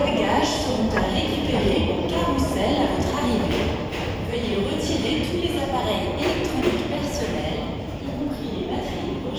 Soundscapes > Indoors
Recorded in Geneva Airport by phone, recording captures the atmosphere of interior soundscape and overhead announcements echo softly against the concourse.
ambient, terminal, sound, public, airport, travel, field, Geneva, indoors, background, announcements, space, noise, recording, airplane